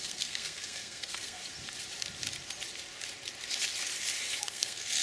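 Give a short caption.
Japanese apple bags (paper fruit-protection bags) crinkling and rustling as hands work them off apples on the tree.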